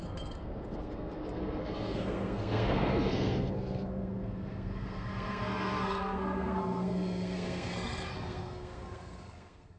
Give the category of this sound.
Soundscapes > Other